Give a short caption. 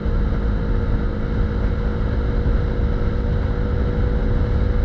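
KTM 390 single-cylinder motorcycle engine running at a steady cruise on the road.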